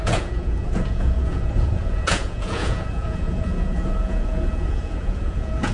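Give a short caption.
Inside an airport jet bridge and walkway: a steady low rumble under a faint steady hum.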